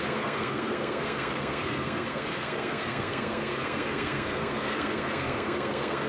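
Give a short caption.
The Hesketh colliery steam winding engine, a 500 hp twin-cylinder winder built by Worsley Mesnes of Wigan, running through a wind with a regular beat that grows a little louder.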